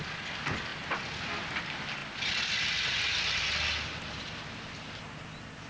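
Car sounds: a sharp knock about half a second in, like a door shutting, then a noisy rush lasting about a second and a half as the convertible pulls away, over a low steady engine rumble.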